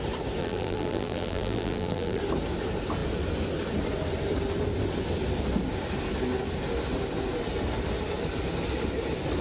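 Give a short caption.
Narrow-gauge train running steadily, heard from aboard: the continuous rumble and rattle of the cars rolling on the rails, with the two-truck Shay geared steam locomotive working at the head of the train.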